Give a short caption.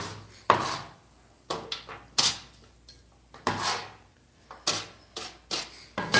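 Cleaver chopping on a cutting board: a dozen or so sharp knocks at an uneven pace.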